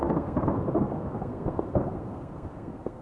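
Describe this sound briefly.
Distant aerial fireworks shells bursting in quick succession, their booms running together into a continuous rumble.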